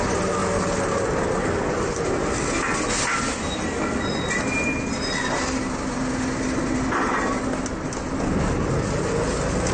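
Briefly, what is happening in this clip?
MCW Metrobus double-decker's Cummins diesel engine running as the bus drives along.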